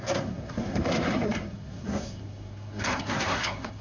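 Old truck bench seat being pulled out of a steel cab: a series of irregular scrapes and knocks as it drags and bumps against the floor and door frame, over a steady low hum.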